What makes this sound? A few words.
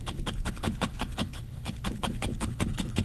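felting needle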